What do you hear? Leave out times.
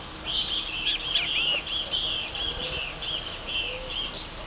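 Small birds chirping and twittering, faint.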